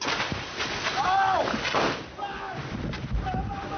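Special-effects blast on a film set: a sudden rush of noise, then a single sharp bang about two seconds in, with people shouting before and after it.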